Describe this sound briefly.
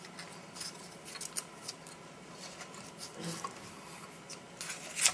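Hands handling MRE food packaging and wheat snack bread on a stainless steel tray: scattered light crinkles, taps and clicks.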